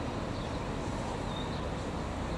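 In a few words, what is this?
electric train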